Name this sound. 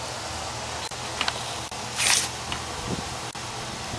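bird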